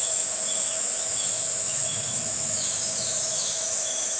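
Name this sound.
forest ambience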